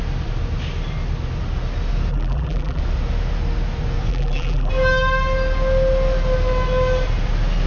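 A vehicle horn blares once for a little over two seconds, about halfway through, with a shorter faint toot near the end, over a steady low rumble of engines.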